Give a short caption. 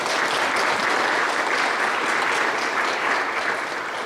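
Audience applauding.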